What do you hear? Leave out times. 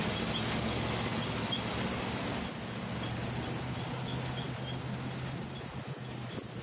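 Car driving slowly, picked up outside the car.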